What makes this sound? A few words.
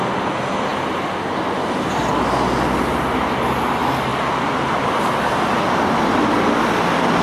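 traffic noise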